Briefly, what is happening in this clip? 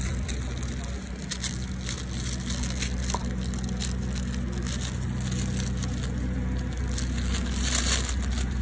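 Rustling and crunching with scattered crackles, over a steady low hum.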